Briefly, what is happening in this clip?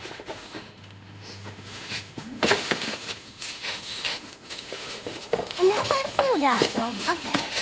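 Tissue paper rustling and a cardboard shoebox being handled as shoes are packed back in.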